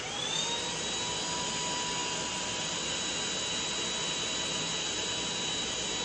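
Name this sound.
vacuum cleaner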